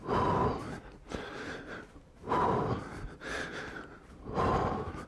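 A man breathing hard from exertion while exercising: three strong exhales about two seconds apart, with quieter inhales between them.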